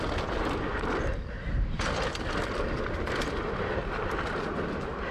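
Mountain bike riding fast down a dirt singletrack, heard from a bike-mounted action camera: a continuous rumble of tyres and wind on the microphone, scattered with rattling clicks from the bike over bumps. The hiss dips briefly about a second in.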